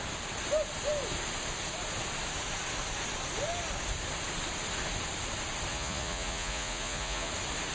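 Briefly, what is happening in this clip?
Tall waterfall pouring into a plunge pool: a steady, unbroken rush of falling water.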